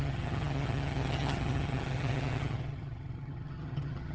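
Fishing boat's engine running steadily with a rushing noise over it; the sound eases off about three seconds in, and there is a single knock near the end.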